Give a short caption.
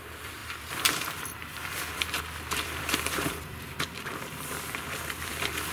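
Nylon tent fabric rustling and crinkling as it is folded and rolled up by hand, with a few sharp knocks.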